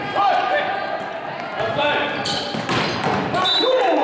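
A volleyball rally on a hardwood gym court: the ball is struck sharply a couple of times about two and a half and three seconds in, amid players' shouts.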